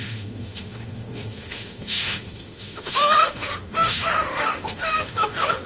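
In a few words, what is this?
chicken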